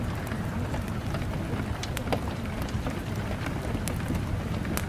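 Steady rain falling on a surface, an even hiss with scattered sharp drop ticks.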